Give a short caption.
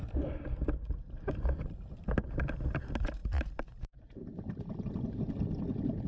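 Muffled underwater noise picked up through a GoPro's housing on a scuba dive: crackling and gurgling of water and the diver's exhaled bubbles.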